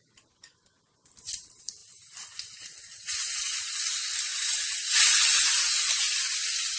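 Hot ghee tadka of cumin, asafoetida and red chilli powder poured from a small pan onto cold yogurt raita, sizzling. A few faint clinks come first. The hiss starts suddenly about halfway in, grows louder a couple of seconds later, then dies away near the end.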